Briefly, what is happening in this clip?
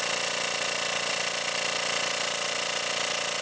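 Engine of a large-capacity water pump running steadily with a dense mechanical drone.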